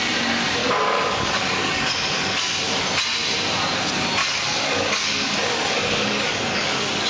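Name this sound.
factory floor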